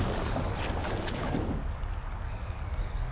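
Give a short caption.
Water sloshing and splashing against a kayak's side.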